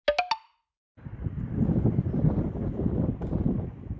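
A few short rising blips just after the start, then, after a brief silence, uneven wind buffeting the microphone outdoors.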